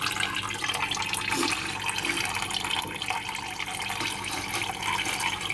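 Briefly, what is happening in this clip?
Water running steadily.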